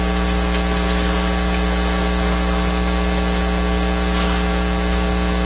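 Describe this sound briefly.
Steady electrical mains hum with a ladder of harmonics, a buzz carried in the audio feed, with a couple of faint clicks.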